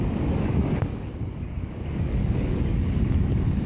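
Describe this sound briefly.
Ocean surf washing up a sandy beach, a steady rush of foam and breaking waves, heavily overlaid by wind buffeting the microphone.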